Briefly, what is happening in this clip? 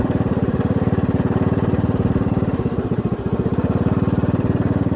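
Motorcycle engine running steadily under way.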